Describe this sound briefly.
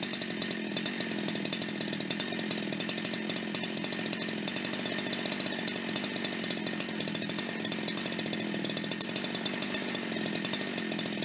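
Husqvarna 372XP X-Torq chainsaw with a big-bore Hutzl top end, a single-cylinder two-stroke, held at wide-open throttle with no load at about 12,900 rpm. The pitch stays steady throughout, the top speed it is tuned to.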